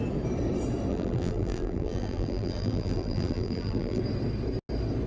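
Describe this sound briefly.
Sagano Romantic Train trolley car rolling on its rails with a loud steady rumble.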